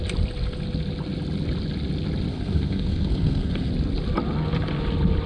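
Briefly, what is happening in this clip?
Wind rumbling on the microphone over a steady hum, on the deck of a bass boat.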